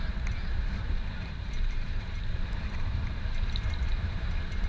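Wind buffeting the microphone of a camera riding on a moving bicycle: a steady, gusting low rumble with a faint rush of air above it.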